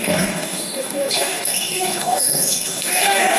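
Futsal being played on a wooden indoor court: several sharp kicks of the ball, shoes squeaking on the floor, and players calling out, all echoing in the large hall.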